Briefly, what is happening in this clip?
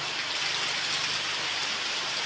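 Heavy rain falling steadily and splashing on the ground and puddles, with a low steady hum underneath for much of it.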